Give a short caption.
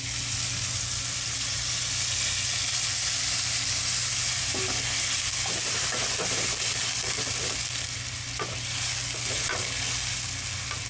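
Stir-frying in a wok.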